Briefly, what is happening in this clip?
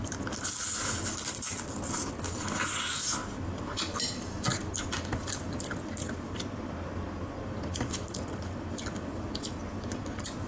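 Eating cooked crab in spicy garlic butter sauce: shell cracking and snapping in sharp clicks, with biting and chewing throughout.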